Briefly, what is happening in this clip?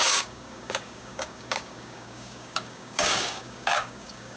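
Knife blade scraping cooked beef pieces off a plastic cutting board into a skillet of fried rice: irregular short scrapes and clicks.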